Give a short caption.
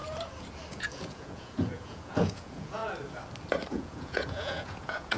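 Light clicks and knocks of a camping gas burner being handled and set down into a wooden stand with a steel ring.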